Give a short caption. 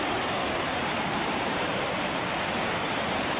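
Rushing water of a small creek waterfall cascading over rocks.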